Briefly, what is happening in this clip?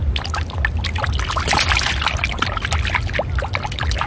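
A hand sloshing and squelching in muddy water inside a flooded hole, with splashes coming in uneven bursts.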